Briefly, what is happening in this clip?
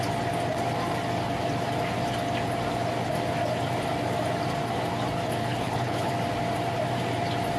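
Aquarium sump running.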